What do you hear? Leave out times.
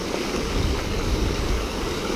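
River water rushing steadily through a shallow rocky chute over a low stone ledge.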